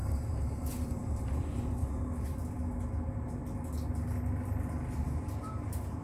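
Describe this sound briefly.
Bus engine and running gear heard from inside the passenger cabin.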